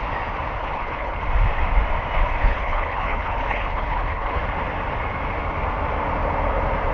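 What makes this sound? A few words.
diesel locomotive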